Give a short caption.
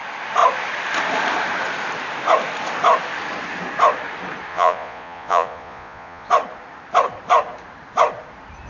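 A dog barking repeatedly.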